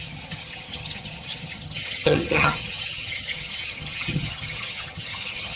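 Kitchen tap running a stream of water into a stainless-steel sink while it is rinsed by hand, a steady hiss of water. Two brief louder sounds come from the hand working in the sink, about two and four seconds in.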